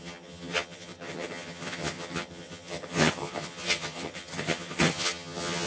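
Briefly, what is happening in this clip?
Black bubble-wrap and packing-tape wrapping being cut with a utility knife and torn and crinkled off a cardboard parcel.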